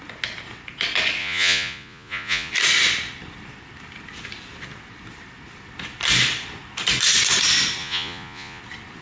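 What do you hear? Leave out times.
Glock 17 Gen 3 pistol slide being fitted back onto its frame and worked by hand: a series of sharp metallic clicks and short sliding scrapes.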